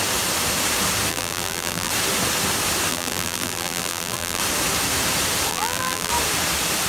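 Steady, even rush of a small waterfall plunging into a pool. A brief faint high chirp about five and a half seconds in.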